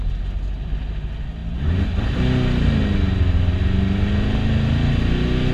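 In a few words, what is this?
car engine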